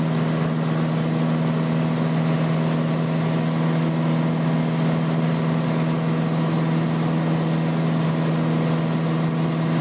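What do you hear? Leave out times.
Cessna 162 Skycatcher's Continental O-200 four-cylinder engine and propeller running with a steady drone, heard from inside the cockpit.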